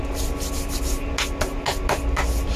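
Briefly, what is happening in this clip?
A fingertip rubbing soft pastel into paper, a short dry brushing hiss.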